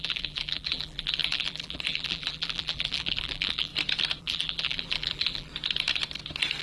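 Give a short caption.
Rapid typing on a laptop keyboard.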